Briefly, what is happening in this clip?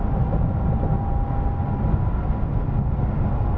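Keio 8000 series electric train running at speed, heard from inside the passenger car: a steady rumble of wheels on rail with faint whining tones.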